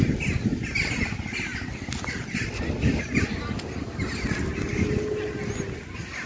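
Birds calling outdoors, many short chirps and calls repeating through the whole stretch, with crow-like caws among them, over a steady low rumble from the moving hand-held microphone.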